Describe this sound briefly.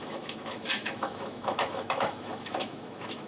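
Screwdriver undoing screws in a monitor's metal stand bracket: a steady run of small irregular clicks and scrapes of metal on metal, with a few louder sharp clicks.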